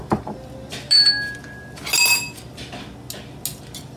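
Metal kitchen utensils knocking and clinking against glass dishes: a few light knocks, then two ringing clinks about a second apart, the second louder.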